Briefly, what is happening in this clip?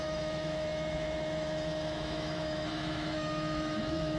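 CNC router spindle running at a steady high speed, its bit cutting a profile into an MDF board, with a steady high hum.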